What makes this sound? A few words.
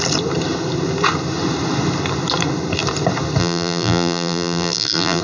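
fizzy drink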